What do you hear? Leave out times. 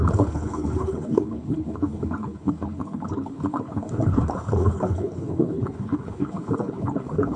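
Underwater scuba breathing: a continuous gurgling.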